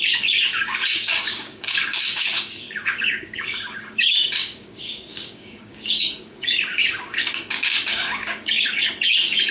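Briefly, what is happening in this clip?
Male budgerigar chirping in a rapid, almost unbroken stream of calls.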